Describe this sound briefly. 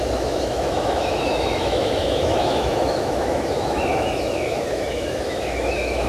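Outdoor ambience: birds chirping repeatedly over a steady low rushing noise.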